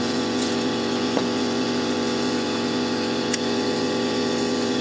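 Hot air rework station's blower humming steadily, running on with the heater switched off to cool the gun, with air hiss over the hum. A single sharp click about one and a half seconds in and another about three and a half seconds in.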